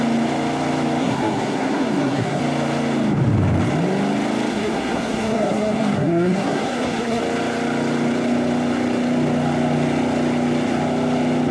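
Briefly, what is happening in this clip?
Lifted square-body pickup on tractor tires running wide open through a mud bog pit, its engine held at high revs while the tires churn and fling mud.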